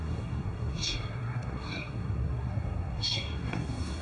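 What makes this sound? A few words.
kitten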